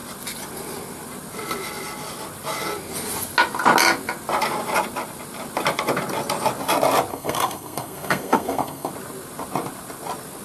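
Small laser-cut MDF parts handled and pressed into place on a model bridge frame: faint taps, clicks and rubbing, loudest in a short cluster about three and a half seconds in, with scattered lighter clicks after.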